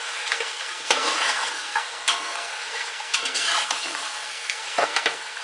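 Mutton pieces coated in ginger-garlic paste sizzling in hot ghee in a steel pot on high flame, while a metal slotted spoon stirs and scrapes them against the pot several times.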